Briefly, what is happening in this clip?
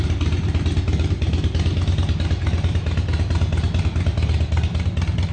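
Harley-Davidson Dyna Low Rider's air-cooled Twin Cam 103 V-twin idling steadily.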